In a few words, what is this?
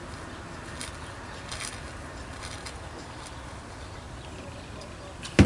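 glass bottle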